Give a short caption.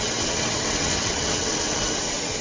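KitchenAid stand mixer running, beating eggs into creamed butter and sugar.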